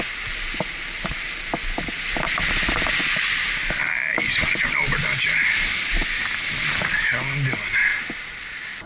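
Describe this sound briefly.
Wind rushing over the microphone while an Edel Power Atlas paraglider wing is kited, its nylon canopy rustling and snapping with many sharp cracks.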